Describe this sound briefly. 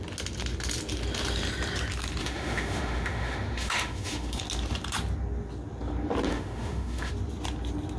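Small plastic toy pieces and wrapping being handled: scattered clicks and taps with light rustling.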